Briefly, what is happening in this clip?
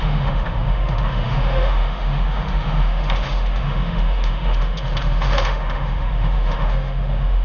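1998 Subaru Impreza 2.5 RS rally car at stage speed: its flat-four engine runs hard under load with revs rising and falling, while gravel clatters and cracks against the underbody throughout.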